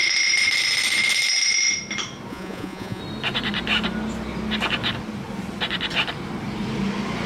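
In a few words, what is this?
coffee grinder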